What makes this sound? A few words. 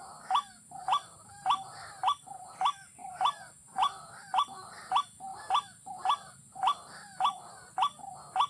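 bird call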